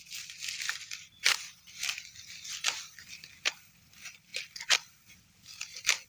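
Dry rice stalks crackling and snapping as they are cut and gathered by hand in a paddy harvest: a run of crisp rustling with several sharp snaps.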